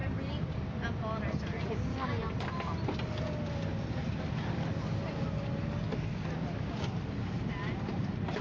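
Airliner cabin during boarding: a steady low hum of the cabin air system under the chatter of passengers' voices, with a few short knocks.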